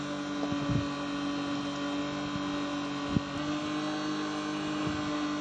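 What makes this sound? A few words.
DC motor fan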